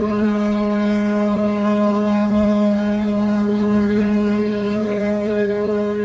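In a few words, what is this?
ship horn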